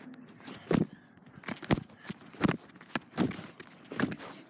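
Irregular sharp thumps and knocks, about one or two a second, from the hand-held phone being jostled as a child scrambles up a steep slope.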